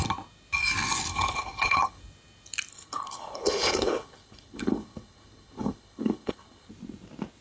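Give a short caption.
Close-up eating sounds: a metal spoon scraping and clinking in a ceramic soup bowl.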